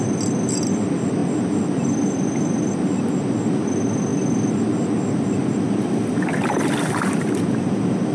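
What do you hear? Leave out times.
Steady rush of a river flowing over rocks, with high insect chirring in broken bursts over the first two-thirds.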